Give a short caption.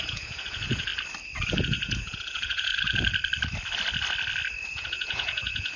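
A chorus of frogs calling, many rapid pulsed trills overlapping without pause. A few low thumps cut in.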